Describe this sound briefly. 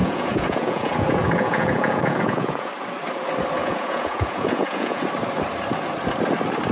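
Old Lakewood box fan running steadily on freshly oiled bearings, its motor humming under the rush of the blades. Irregular light rattling runs through it from the loose leftover parts of its broken handle.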